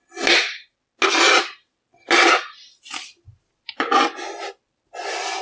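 Plastic knife slicing through molded kinetic sand: a sharp tap about half a second in, then about five short gritty, rasping cuts with silences between them.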